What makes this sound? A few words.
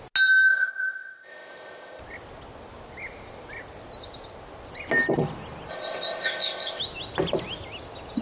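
plates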